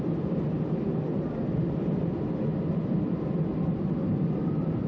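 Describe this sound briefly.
Airbus A320 jet engines heard from inside the cabin over the wing.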